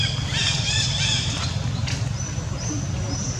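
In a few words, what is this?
monkey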